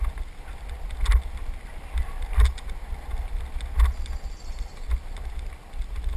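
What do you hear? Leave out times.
Wind buffeting a helmet-mounted camera's microphone during a bicycle ride on a dirt trail, an uneven low rumble. Tyres crunch on the dirt, with scattered knocks and rattles as the bike hits bumps.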